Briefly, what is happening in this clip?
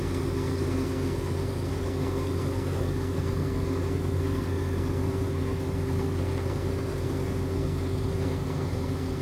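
Combine harvester running steadily while cutting wheat, heard from inside the cab: a constant engine and machinery drone with a low hum.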